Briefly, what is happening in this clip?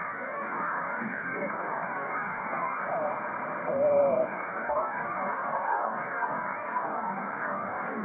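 HF single-sideband receiver audio on the 40-metre band through a Heil PRAS equalizer and speaker: steady static hiss with weak, garbled voices buried in the noise, too faint to make out, as the receiver is tuned across the band.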